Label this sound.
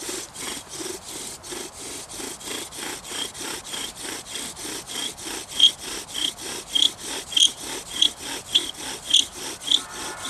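wood rasping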